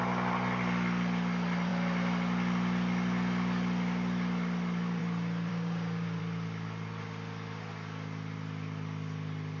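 2.5-litre five-cylinder engine of a MK5 Volkswagen Jetta idling loudly just after a cold start, running with the exhaust open where a section of pipe has been cut out for an exhaust cutout. The steady idle eases down and gets somewhat quieter about five and a half to six and a half seconds in as the high cold idle settles.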